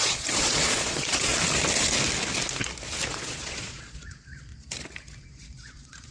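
Dry leaves and brush rustling and crackling, dense with small snaps, for about four seconds, then dying down to a quiet background with a few faint chirps.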